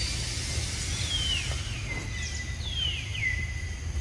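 Outdoor ambience with a steady low rumble, and a bird whistling a few times: high notes gliding down, each running into a held steady note.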